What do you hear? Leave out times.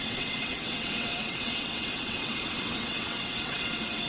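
Large vertical band saw running and cutting through a log: a steady, loud high-pitched whine and hiss that shifts abruptly in tone a few times.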